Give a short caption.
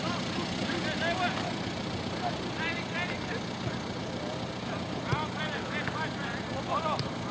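Distant shouts and calls from players on a football pitch, coming in short scattered bursts over a steady low background rumble.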